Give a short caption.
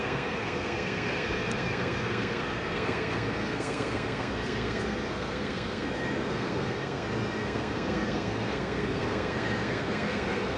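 Steady distant drone of a tugboat's diesel engines working under tow across the harbour.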